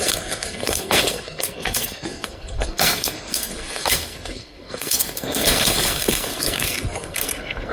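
Dry leaves and twigs rustling and crackling, with irregular sharp snaps several times a second, as someone pushes on foot through dense undergrowth.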